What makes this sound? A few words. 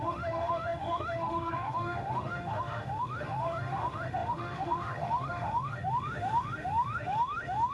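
siren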